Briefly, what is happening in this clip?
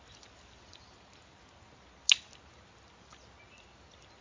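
Sharp cracks of wood at a small campfire being rekindled with sticks: four loud single snaps spread out, with fainter small ticks and pops between.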